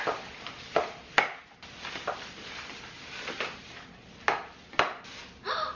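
Plastic grocery bags rustling as groceries are unpacked, with about six sharp knocks as packages (plastic clamshells, tubs and cans) are set down on the countertop.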